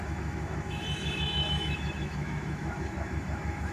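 A large engine running with a low rumble that pulses several times a second. A brief high, steady tone sounds for about a second, starting about a second in.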